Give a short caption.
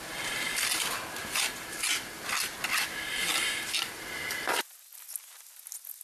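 A hand tool scraping and scratching in the mortar joints of a rubble stone wall, part of repointing it with lime, in sharp irregular strokes over a steady hiss.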